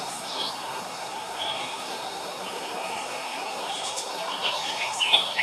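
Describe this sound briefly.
Several wild songbirds singing and chirping in short varied phrases over steady background noise.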